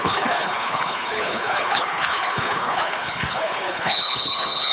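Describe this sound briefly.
Live game sound from a basketball arena: a large crowd's steady noise with a basketball bouncing on the hardwood court and short knocks of play. The sound changes abruptly several times as highlight clips cut from one to the next.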